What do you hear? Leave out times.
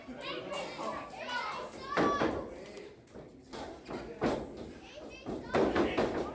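Spectators' voices, children among them, shouting and calling out, with several heavy thumps from bodies and feet hitting the wrestling ring.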